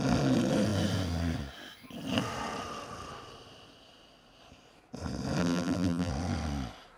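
Loud snoring: two long snores about five seconds apart, with a shorter one between them.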